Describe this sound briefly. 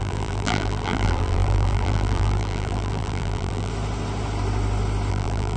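JCB backhoe loader's diesel engine running steadily, with scattered knocks and crashes of brick and concrete several times as its backhoe bucket breaks down the top of a house wall.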